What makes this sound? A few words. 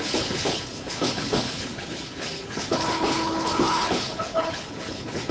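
freight train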